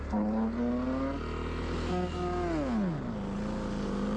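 Honda ADV150 scooter's single-cylinder engine revving hard under load as it is driven up a steep dirt bank with a push from behind. The pitch climbs a little past two seconds in, drops around three seconds, then rises again near the end.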